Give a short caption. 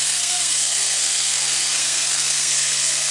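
Steam blowing off from the safety valve of rebuilt Bulleid Light Pacific 34046 Braunton: a loud, steady hiss of steam, the sign of the boiler at full pressure while the engine stands, with a steady low hum underneath.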